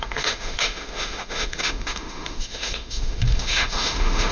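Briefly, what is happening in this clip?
Handling noise as a microphone desk stand is screwed onto a Maono PD100X microphone.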